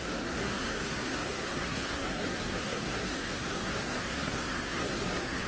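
Steady, even rush of the Tirathgarh waterfall on the Kanger river, a large fall of water heard close by.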